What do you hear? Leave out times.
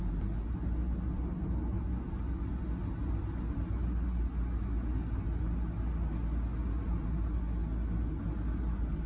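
Steady low rumble of road and engine noise inside a moving car's cabin.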